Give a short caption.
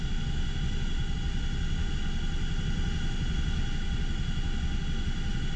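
Cockpit noise of a CH-47F Chinook tandem-rotor helicopter in flight: the steady, loud drone of its twin T55 turboshaft engines and rotors, with a constant high-pitched whine from the transmissions layered over a low rumble.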